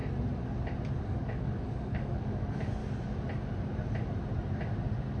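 City bus engine idling while the bus stands still, heard from the driver's end of the cabin, with the turn-signal indicator ticking steadily about one and a half times a second.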